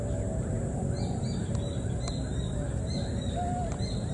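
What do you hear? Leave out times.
Outdoor ambience: a steady low rumble.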